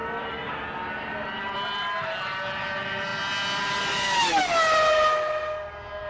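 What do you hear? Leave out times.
Williams-BMW FW25's BMW V10 Formula 1 engine at racing revs, heard from trackside: a high, many-toned scream that climbs in pitch with brief breaks at gear changes.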